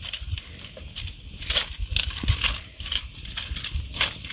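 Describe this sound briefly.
Dry twigs snapping and crackling as they are broken by hand and fed into a small wood fire: an irregular run of sharp cracks.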